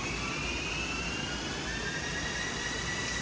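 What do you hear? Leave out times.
Long Island Rail Road electric multiple-unit train running over a steady low rumble, with a high electric whine of steady tones.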